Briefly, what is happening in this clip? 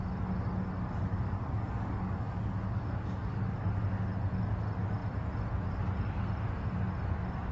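Steady low drone of marine diesel engines, with a faint, high, rapidly pulsing chirr above it.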